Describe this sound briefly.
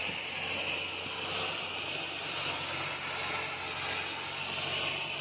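Massey Ferguson 385 tractor's four-cylinder diesel engine running hard under heavy load as it pulls an overloaded sugarcane trolley, a loud steady drone.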